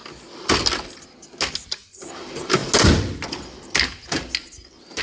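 Drawers of a Mac Tools MB1084DT Tech Series tool chest sliding open and shut on roller-bearing slides, with a series of knocks as they reach their stops; the loudest comes about two and a half seconds in.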